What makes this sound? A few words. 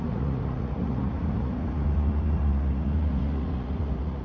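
rumble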